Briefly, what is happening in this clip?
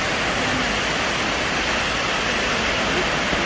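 Steady wash of small surf waves breaking and running up a sandy beach.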